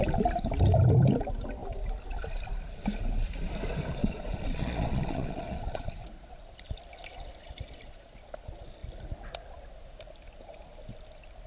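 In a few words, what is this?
water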